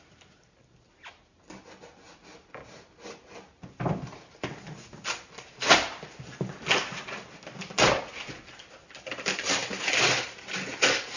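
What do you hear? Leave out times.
Cardboard shipping box being cut and torn open with a folding knife: scraping and ripping of tape and cardboard.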